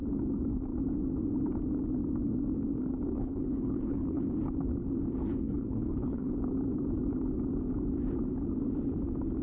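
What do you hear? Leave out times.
Steady wind and road rumble from a moving bicycle, heard on a bike-mounted camera's microphone, with faint scattered clicks and rattles.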